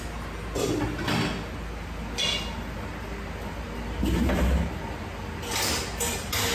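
Kitchen handling noises: a series of knocks and clatters from cupboards and cookware being handled, with a longer sliding rumble about halfway through, like a cupboard or drawer being moved.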